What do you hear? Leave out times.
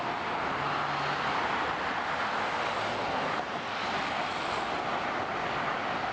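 Steady motorway traffic noise: tyres and engines of lorries and cars passing on a dual carriageway.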